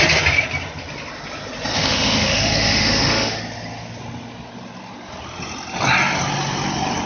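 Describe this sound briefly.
Heavy-haulage truck and its multi-axle low-loader trailer carrying a large steel tank rolling past slowly, the diesel engine droning as it goes by.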